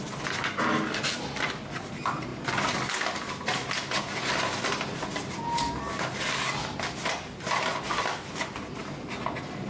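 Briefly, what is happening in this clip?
A paper cone rolled from notebook paper crinkling and rustling as it is handled and a large needle is pushed through its tip: irregular crackles and rustles.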